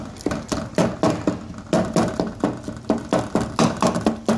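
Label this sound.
stirring pot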